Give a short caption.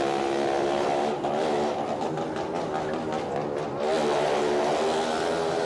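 Two small hatchback cars and a motorcycle riding round the vertical wooden wall of a well-of-death pit. Their engines rev hard without a break, the pitch rising and falling as they circle, and the sound is enclosed within the wooden cylinder.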